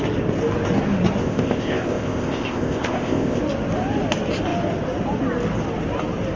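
Indistinct murmur of an outdoor crowd, with a few sharp clicks.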